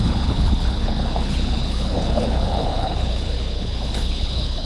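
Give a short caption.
Steady low rumble with rustling and a few small clicks, picked up by a police body camera pressed against a man's clothing while he is held and searched.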